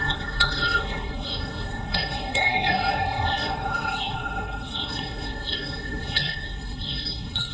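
Koshi chimes ringing: light random strikes, two or three a second, each leaving a clear sustained tone, so that many pitches overlap in a continuous shimmer.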